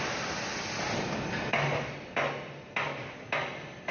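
Die casting machine cell at work: a steady hiss cuts off about a second in, then five sharp knocks follow at an even pace, a little over half a second apart, each ringing briefly before dying away.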